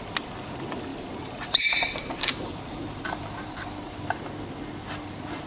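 Lovebird giving one loud, high-pitched call about one and a half seconds in, followed at once by a shorter chirp; faint light ticks before and after.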